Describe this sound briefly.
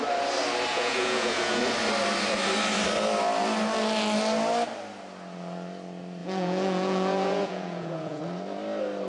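Rally cars on a hillclimb revving hard through bends, one car after another. Engine pitch rises and falls with gear changes and lifts, and the sound switches abruptly between cars several times.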